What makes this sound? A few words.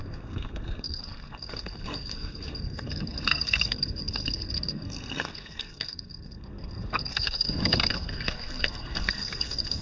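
handling clatter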